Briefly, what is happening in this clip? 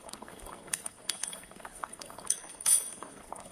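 Grated mango in melted sugar bubbling and popping in a kadai as the chutney boils, with a few sharper clicks and knocks from the wooden spatula stirring against the pan.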